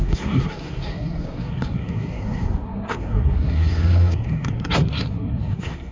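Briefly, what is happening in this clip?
Handling noises inside a parked car: scattered clicks, knocks and rustling as clothes and gear are moved about.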